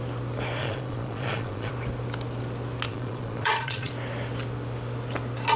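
Small metal parts of a dismantled Revlon hairdryer being handled and strained at by hand: a few light clicks, then two sharp metallic clinks that ring briefly, one about midway and one near the end, over a steady low hum.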